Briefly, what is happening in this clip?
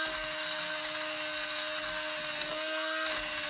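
Hand-held electric stick blender running steadily in a saucepan of boiled strawberries, puréeing them; its motor whine holds one pitch.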